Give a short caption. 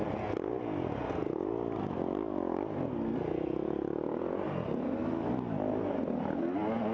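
2015 KTM 200 XC-W's single-cylinder two-stroke engine revving up and down as it is ridden hard off-road, its pitch constantly rising and falling through throttle changes and gear shifts, with occasional knocks from the bike.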